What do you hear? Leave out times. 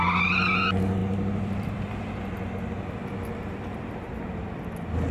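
C4 Corvette's V8 revving as its rear tires squeal in donuts on asphalt, the squeal wavering up and down in pitch as the car circles.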